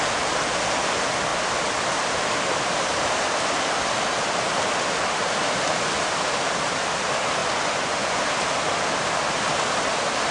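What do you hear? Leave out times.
Whitewater rushing steadily through and below the gates of a salmon spawning-channel weir: a loud, even rush of turbulent water.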